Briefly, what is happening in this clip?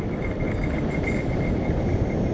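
Mountain bike rolling fast down a dry dirt singletrack, heard from a helmet-mounted camera: a steady rumble of tyres and wind on the microphone. A thin, high whine comes and goes over it.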